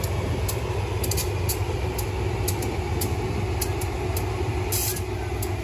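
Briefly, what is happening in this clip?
Diesel locomotive engine running steadily: a loud, even, deep drone with a steady faint whine above it.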